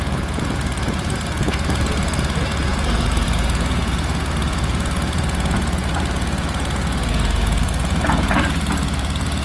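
A JCB tracked excavator's diesel engine runs steadily while the boom and bucket dig and move earth.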